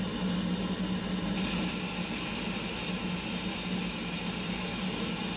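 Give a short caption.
BR Standard Class 4 2-6-0 steam locomotive standing with a steady hiss of steam.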